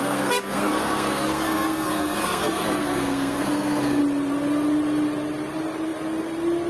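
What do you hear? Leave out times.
Fully loaded Mitsubishi dump truck's diesel engine pulling away under load, growing louder.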